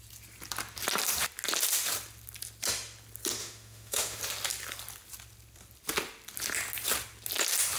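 Hands stretching, poking and pressing a large mass of glitter-flecked slime, making irregular sticky crackles and pops, loudest about one and a half seconds in and again near the end.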